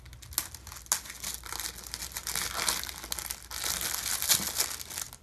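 Plastic wrapping crinkling and crackling as a rolled mouse pad in its plastic sleeve is pulled out of a cardboard box. It comes as an uneven rustle with many small sharp crackles, louder about four seconds in.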